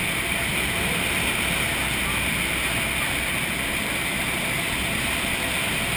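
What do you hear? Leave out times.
Steady, unbroken rushing roar of water from Niagara Falls and the churning water around the tour boat.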